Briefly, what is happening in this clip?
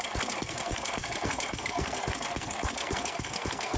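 1926 International Harvester M Type 3 hp single-cylinder stationary engine running steadily on a petrol and kerosene mix. It gives an even, rapid, regular beat of firing strokes and valve-gear clatter.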